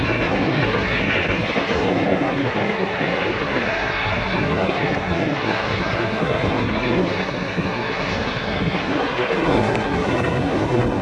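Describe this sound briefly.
Jet engines of a Boeing 787-8 airliner, running loud and steady with a faint high whine on top, as heard at a departing airliner.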